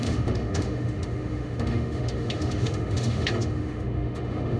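Tap water running from a faucet into a stainless steel sink and splashing over a soldered glass piece held under the stream to rinse off the flux, with a few light clicks.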